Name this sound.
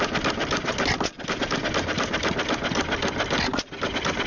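stationary engine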